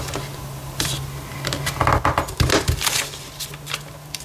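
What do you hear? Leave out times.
A sheet of kami origami paper rustling and crinkling in short, scattered bursts as it is folded and creased by hand, over a faint steady low hum.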